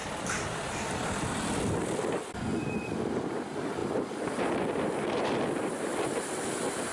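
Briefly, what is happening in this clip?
Mercedes-Benz Actros trucks driving past close by, one after the other: a steady diesel engine and tyre noise with wind on the microphone.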